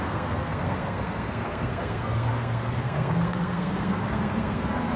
Mitte, Berlin, Deutschland - Berlin. Potsdamer Platz
Standort: Potsdamer Platz (historische Kreuzung Potsdamer Straße Ecke Ebertstraße). Blick Richtung Nord.
Kurzbeschreibung: Dichter Verkehr, Touristen, Kinder auf dem Schulausflug.
Field Recording für die Publikation von Gerhard Paul, Ralph Schock (Hg.) (2013): Sound des Jahrhunderts. Geräusche, Töne, Stimmen - 1889 bis heute (Buch, DVD). Bonn: Bundeszentrale für politische Bildung. ISBN: 978-3-8389-7096-7
Berlin, Germany, 26 April 2012, 10:30